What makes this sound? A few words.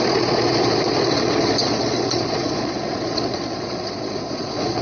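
tractor engine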